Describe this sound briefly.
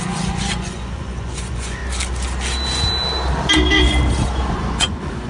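Short scraping strokes of a metal-toothed fish scaler on a fish's skin over a steady low motor rumble.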